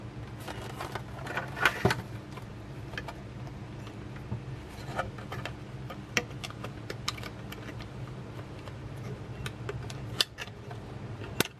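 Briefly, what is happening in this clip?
Hands handling a Bluetooth headset's cardboard and plastic packaging, giving irregular small clicks and bursts of rustling over a steady low hum.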